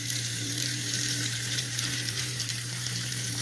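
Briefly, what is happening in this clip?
Model passenger train rolling past on the layout track: a faint steady hiss with many small ticks of the wheels over the rail joints, over a steady low hum.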